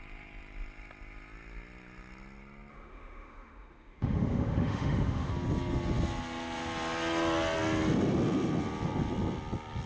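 An RC model airplane's engine and propeller. It runs steadily, then its pitch rises as it speeds up for takeoff. About three and a half seconds in, the sound jumps abruptly louder and rougher, with wind buffeting, as the plane flies trailing smoke, its engine note rising and falling.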